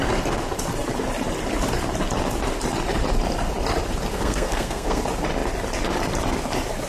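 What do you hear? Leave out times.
Heavy rain falling on wet pavement, a steady hiss scattered with small drop ticks.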